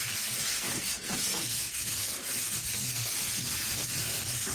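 A hand rubbing over a PVC sheet laid on a panel, in repeated sweeping strokes, pressing the sheet flat and smoothing it so it bonds without bubbles.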